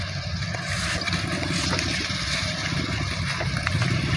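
A steady low engine rumble under a continuous rush of outdoor noise, with a few faint knocks.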